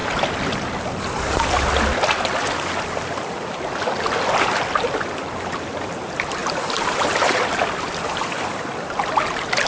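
Water washing and splashing along the hull of a sailboat under way: a steady wash with many small splashes and drips scattered through it.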